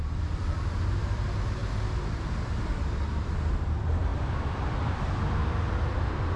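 A car driving along a city road: steady low rumble of road and engine noise.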